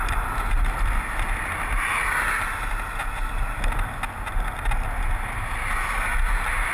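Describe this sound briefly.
Bicycle riding along a road: wind rushing over the handlebar camera's microphone, with tyre and road noise.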